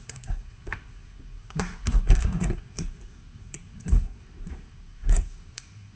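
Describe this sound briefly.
Small metallic clicks and scrapes of a bent paperclip being worked inside an RV door-handle lock cylinder, hooking its retaining tab to free the cylinder.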